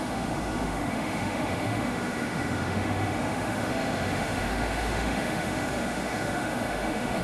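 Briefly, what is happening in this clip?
Handheld craft heat gun blowing steadily, its motor giving a faint high whine over the rush of air, as it dries wet paint.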